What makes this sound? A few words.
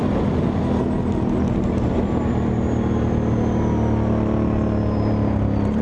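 ATV engine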